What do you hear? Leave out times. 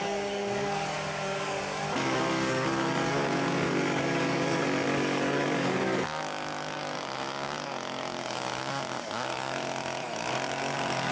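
Two-stroke carving chainsaws running and revving, their pitch wavering up and down.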